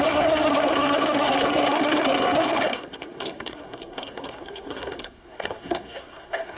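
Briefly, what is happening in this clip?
Bernina sewing machine stitching steadily at speed, running a scant eighth-inch basting seam down a folded fabric strip.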